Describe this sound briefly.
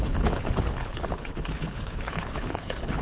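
Mountain bike riding over a gravel trail: a steady, dense crunch and rattle from the tyres and bike, with a low rumble underneath.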